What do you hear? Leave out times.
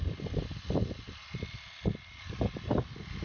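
Heiniger Xplorer electric horse clipper running with a steady high whine while it cuts through the horse's coat, under irregular gusty rumble from wind on the microphone.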